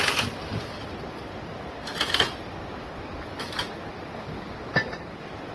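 Three brief rustling scrapes about one and a half to two seconds apart, then a single sharp click, over a faint steady hiss.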